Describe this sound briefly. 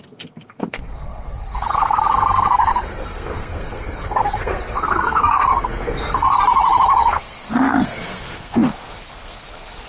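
Animal calls.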